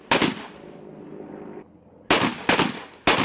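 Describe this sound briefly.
Shotguns firing on a range.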